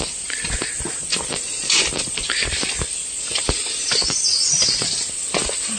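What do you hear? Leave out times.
Footsteps of a person walking on a path.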